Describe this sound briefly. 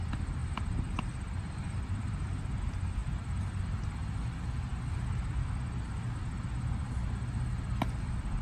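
Steady low outdoor rumble across an open ball field.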